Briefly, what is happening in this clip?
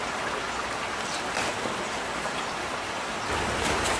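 Steady rain falling, an even hiss, broken by three sharp clicks.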